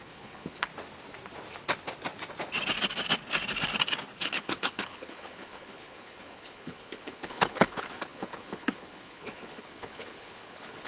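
Loose dry soil and sand being scraped and shifted by hand and a stick, heard as scattered light taps and crunches, with a denser stretch of scraping about three seconds in.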